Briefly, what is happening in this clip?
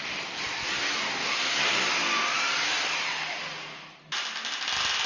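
Corded electric drill boring into a ceramic floor tile.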